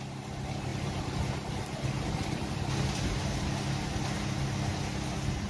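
Motor-driven crusher of a block recycling machine running, which grinds broken cement blocks and bricks back to aggregate: a steady low hum under a rushing grind that grows louder about two and a half seconds in and eases off near the end.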